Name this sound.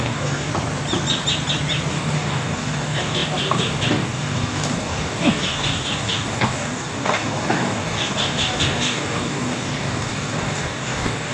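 bird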